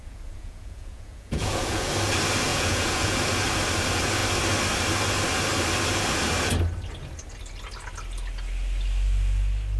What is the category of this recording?
Sound effects > Objects / House appliances